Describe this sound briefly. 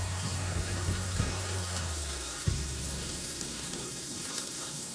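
Oil sizzling as chopped garlic, ginger, green chillies and dried red chillies fry in a nonstick pan, with a silicone spatula stirring and scraping through them and giving scattered light clicks.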